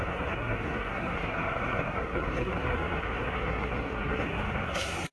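Volvo B7RLE bus's seven-litre six-cylinder diesel and its engine cooling fan running loudly, heard inside the cabin: a steady deep rumble with a constant whine on top. Near the end the sound cuts off abruptly to silence.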